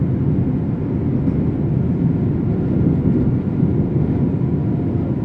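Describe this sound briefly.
Seoul Line 1 electric commuter train running at speed, heard from inside the carriage: a steady low rumble of wheels on rails, with a few faint steady tones above it.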